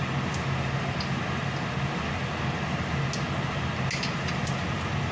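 Mustard seeds spluttering in hot oil in a steel kadai for tempering: a few sharp, scattered pops over a steady low hum.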